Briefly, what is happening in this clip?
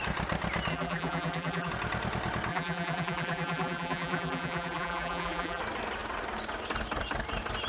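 Birds chirping, with light clicks and clacks as miniature clay bricks are handled.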